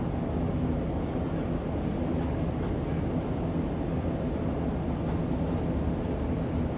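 Diesel passenger train running steadily, heard from inside the carriage: an even rumble with a low engine hum underneath.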